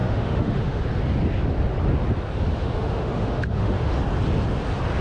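Ocean surf washing and foaming over a rocky shoreline, a steady rush, with wind buffeting the microphone. There is a faint click about three and a half seconds in.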